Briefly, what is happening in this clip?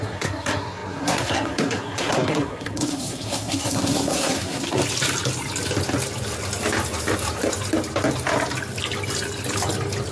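Water running from a kitchen tap, with dishes and utensils knocking and clattering in the sink now and then.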